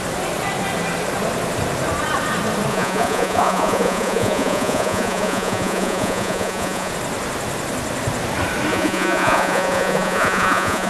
Český Krumlov, Tschechische Republik - Soundscape Atelier Egon Schiele Art Centrum (3)
Soundscape Atelier Egon Schiele Art Centrum (3)